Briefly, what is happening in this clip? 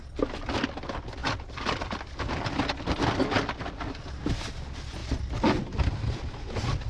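Cardboard boxes and plastic bags being pulled about and rummaged through by hand inside a metal dumpster: steady crinkling and rustling broken by frequent knocks and thuds.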